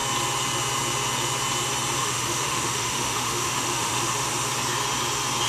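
Electric tilt-head stand mixer running steadily, beating cheesecake batter in its steel bowl. Near the end the motor's whine steps up in pitch and gets a little louder as the speed is turned up.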